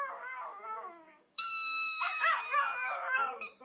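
Chihuahua howling in wavering rising-and-falling yelps that trail off about one and a half seconds in. Then a squeaky toy gives a long steady squeal, and the dog howls along with it again.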